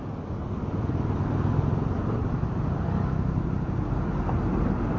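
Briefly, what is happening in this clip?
Steady roar of whitewater rushing through a narrow rock gorge.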